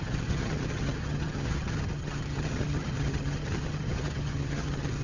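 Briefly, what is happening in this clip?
Steady wind noise rushing over the microphone of a GoPro on a motorcycle being ridden at speed, mixed with engine and road noise.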